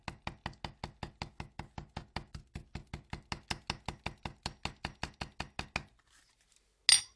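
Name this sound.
hammer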